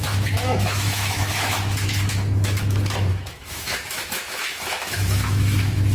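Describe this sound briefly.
Washing machine running a wash: a steady motor hum with the churn of water and clothes.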